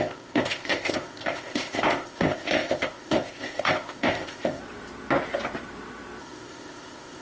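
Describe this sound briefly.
Metal kitchen tongs clicking and clinking against a sauce bowl and a wire cooling rack on a baking sheet as chicken drumsticks are picked up and turned in sauce.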